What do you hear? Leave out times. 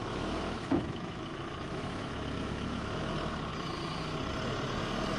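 Holden Colorado ute's engine idling steadily.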